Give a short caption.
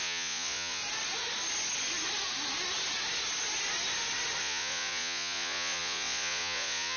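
Several 1/8-scale RC off-road buggies racing on a dirt track: a steady, loud hiss with a high whine from their motors and tyres.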